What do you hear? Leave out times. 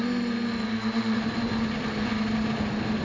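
H-frame FPV quadcopter's brushless motors and propellers buzzing steadily, heard up close from the camera mounted on the craft, with a strong low hum that wavers a little in pitch as the throttle shifts.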